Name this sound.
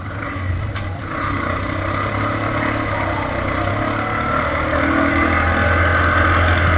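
engine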